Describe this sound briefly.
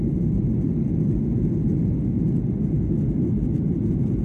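Steady low rumble inside the cabin of a Boeing 737-800 climbing after take-off: engine and air noise, with no change in level or pitch.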